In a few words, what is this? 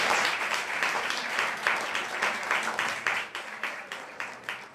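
applause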